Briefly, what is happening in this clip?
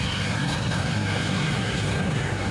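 Engine of a sugarcane-leaf grab loader running steadily.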